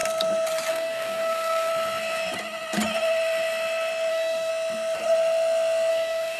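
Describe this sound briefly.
Split Fire 1165 electric log splitter running steadily, its ram pushing short hickory pieces through the wedge. The wood splits with sharp cracks, many of them at irregular intervals, over the machine's constant whine.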